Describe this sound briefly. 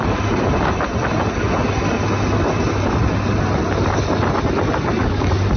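A vehicle driving over a rough gravel road: a steady low engine hum under constant road noise, with frequent knocks and rattles from the bumps.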